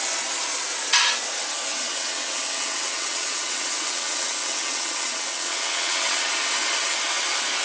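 Oxy-acetylene flame from a heating tip on a Harris 43-2 torch, burning with a steady, loud rushing hiss. One short sharp click sounds a little under a second in.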